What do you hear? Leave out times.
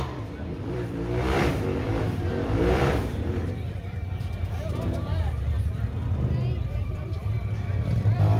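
Off-road UTV racing engines revving hard and unevenly under load on a steep rock climb, the pitch rising and falling over and over.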